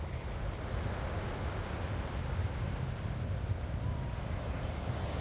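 Small waves breaking and washing up the sand in a steady hiss, with wind rumbling on the microphone.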